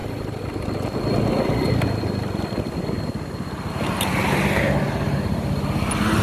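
Car engines running on a road: a low, steady engine hum that grows louder near the end, with some passing noise in between.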